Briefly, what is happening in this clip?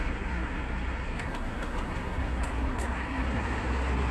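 Street traffic noise.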